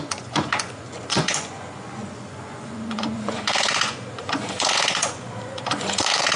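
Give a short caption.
Hand tools on metal: a few sharp clinks and knocks.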